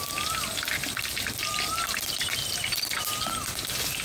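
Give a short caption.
Whole masala-coated chicken frying in hot oil: a steady sizzle with many sharp pops and crackles.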